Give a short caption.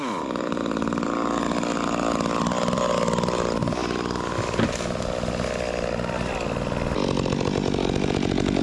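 Gas chainsaw cutting up felled oak limbs, revving and bogging as it cuts.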